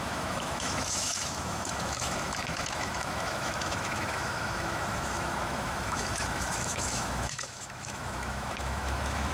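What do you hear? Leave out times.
Water sloshing and splashing in short irregular bursts over a steady rushing background.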